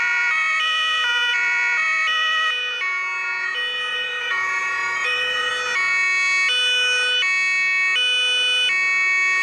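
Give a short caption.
German two-tone emergency-vehicle sirens (Martinshorn) on approaching rescue vehicles, sounding loudly as high and low notes alternating in a steady rhythm, with more than one horn sounding out of step.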